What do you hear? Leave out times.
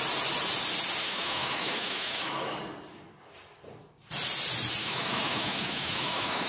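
Yokiji 120 paint sprayer's gun spraying paint in a loud, steady hiss.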